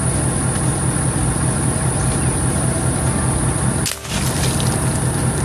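A single sharp crack about four seconds in, the shot of a suppressed .25-calibre air rifle, over a steady low rumbling noise that runs throughout.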